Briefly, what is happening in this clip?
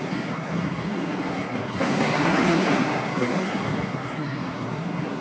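Train noise in a railway station, steady and even.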